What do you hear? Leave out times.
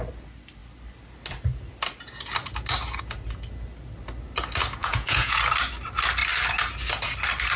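Irregular small clicks, taps and scraping from hands handling and working on a cassette walkman, with a sharp click now and then.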